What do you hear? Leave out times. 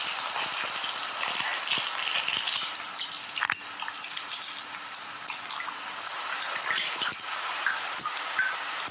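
Water running steadily into a bathtub from a tap.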